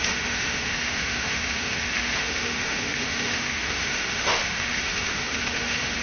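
Browned beef liver sizzling softly and steadily in a nonstick skillet over very low heat, with a faint steady hum underneath.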